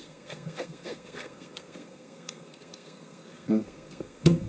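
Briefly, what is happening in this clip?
Canvas rifle sling being handled and its webbing worked through the metal buckle: soft rustling and scratching of the strap.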